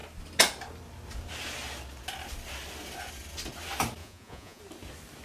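Two sharp cracks during a chiropractic adjustment of the lower back, the first about half a second in and much the louder, the second about three and a half seconds later.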